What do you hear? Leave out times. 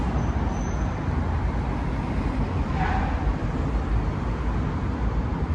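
Street traffic.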